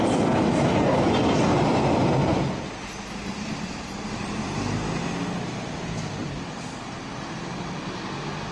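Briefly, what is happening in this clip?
A London Underground train arriving at a platform.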